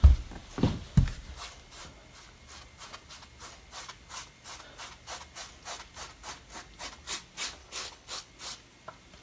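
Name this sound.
brush strokes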